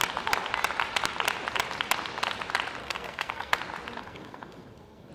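Arena crowd applauding a point just won: a dense patter of hand claps that thins out and fades away about four and a half seconds in.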